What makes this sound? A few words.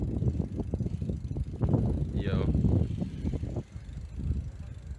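bicycle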